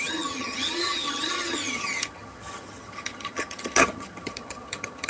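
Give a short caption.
Small cordless electric screwdriver driving a screw into a plastic tail mount.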